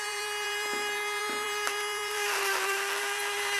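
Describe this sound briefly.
Handheld Dremel-type rotary tool running at a steady high whine, its burr grinding pitted, corroded aluminium out of a VW Golf Mk2 GTI cylinder head's coolant-connection face.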